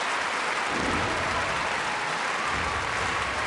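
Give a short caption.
Large concert-hall audience applauding.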